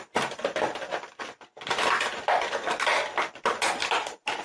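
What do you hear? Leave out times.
Plastic bag crinkling and rustling in irregular bursts as a power adapter and its cord are pulled out of it.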